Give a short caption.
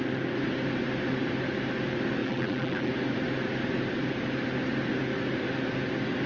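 Steady machinery fan noise: an even rushing sound with a low, unchanging hum underneath.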